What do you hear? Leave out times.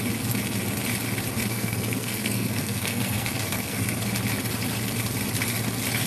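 Pieces of mayao fish frying in a little cooking oil in a nonstick pan: a steady sizzling hiss with scattered small pops, over a steady low hum.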